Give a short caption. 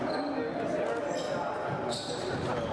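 Squash rally.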